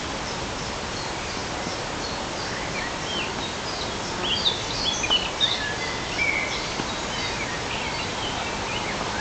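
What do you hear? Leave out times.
Woodland birdsong: scattered short chirps and whistles over a steady hiss.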